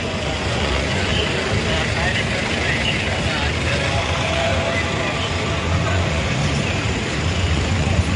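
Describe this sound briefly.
Steady road traffic noise from cars passing on a street, a continuous low rumble with indistinct background voices.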